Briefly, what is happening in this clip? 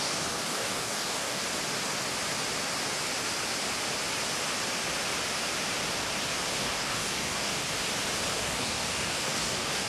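Steady rushing noise of ocean surf breaking.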